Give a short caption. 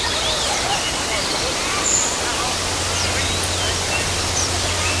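Outdoor nature ambience of birds calling and chirping, many short calls scattered through it, over a faint steady low hum.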